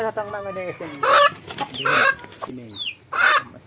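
A chicken being held in the hands, squawking and clucking in a series of separate calls about a second apart.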